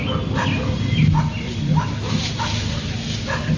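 Dogs barking in short, irregular barks, a few a second, with the hiss of a garden hose nozzle spraying water in the middle.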